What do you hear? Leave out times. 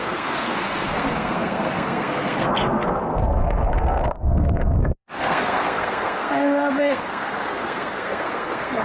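Shallow mountain brook running over rocks, a steady rushing babble.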